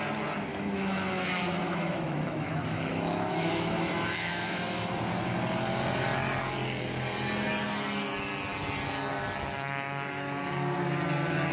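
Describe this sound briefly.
Bomber-class stock cars racing on a short oval, several engines running at once with their pitch rising and falling as the cars pass and go round the track.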